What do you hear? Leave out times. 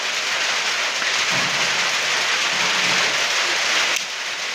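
A large knife chopping chicken on a wooden block.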